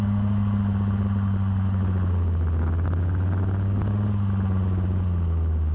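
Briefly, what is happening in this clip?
Go-kart engine running under load, its pitch rising and falling as the kart speeds up and slows.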